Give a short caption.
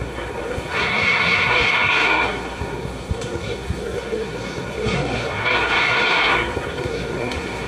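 Electric potter's wheel motor running with a steady hum that sags briefly in pitch now and then as hands press into a heavy pot of clay.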